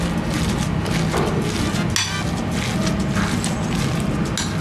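Metal spoon scraping and knocking against a glass mixing bowl as a soft potato filling is stirred, with two sharp clinks, one about two seconds in and one near the end, over a low steady hum.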